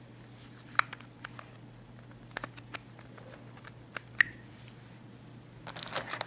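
Small scattered clicks and taps as a charger plug is worked into the side port of a Helio Ocean 2 slider phone and the phone is handled, with a brief rustle near the end.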